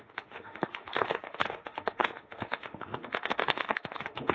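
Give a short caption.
Heavy typhoon rain drumming on a hard surface: dense, irregular tapping and crackling that swells and eases, heard through a cellphone microphone.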